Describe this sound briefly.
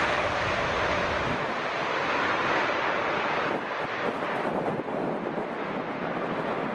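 Boeing 747-8F's four GEnx jet engines during landing rollout on a flooded runway, with reverse thrust kicking up spray.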